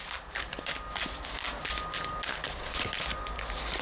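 Tarot cards being handled: an irregular string of light flicks, taps and slides as cards are drawn off the deck and laid down.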